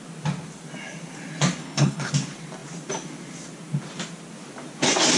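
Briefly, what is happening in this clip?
Scattered knocks and clicks of hands handling tools and small parts on a wooden workbench.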